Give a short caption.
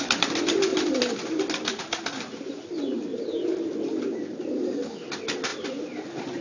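A flock of domestic pigeons cooing, several birds overlapping in low, repeated, warbling coos. Short runs of rapid clicks break in now and then.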